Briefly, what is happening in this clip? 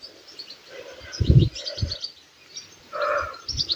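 Small birds chirping in rapid repeated trills over open farmland.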